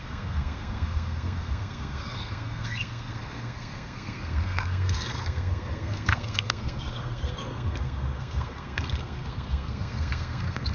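Water splashing and sloshing as a rubber-mesh landing net is swept and dipped through shallow pond water after a hooked trout, with scattered sharp splashes and knocks that get busier from about four and a half seconds in. A constant low rumble runs underneath.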